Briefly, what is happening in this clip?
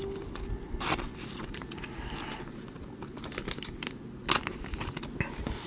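Trading cards being handled and stacked on a tabletop: quiet, scattered rustling with short clicks and taps.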